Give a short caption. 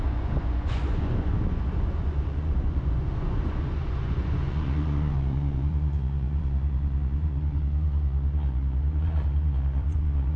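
Big truck's diesel engine running steadily with a low drone, heard from inside the cab.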